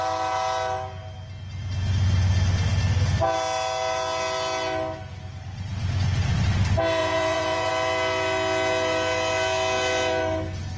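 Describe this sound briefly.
Union Pacific diesel locomotive's multi-chime air horn sounding three blasts for a grade crossing.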